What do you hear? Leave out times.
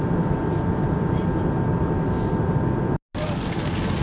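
Steady low rumble of a passenger train carriage's interior.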